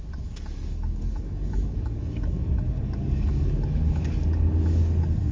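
Car engine and road noise heard from inside the cabin as the car pulls onto the road and speeds up, the engine hum rising in pitch and growing louder.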